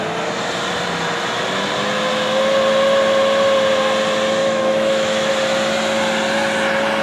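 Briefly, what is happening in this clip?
Off-road 4x4 engine revving hard in a mud pit: the revs climb, dip briefly.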